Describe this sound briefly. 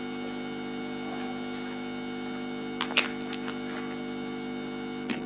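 Large plastic building blocks clicking and knocking as a child handles them and presses them together.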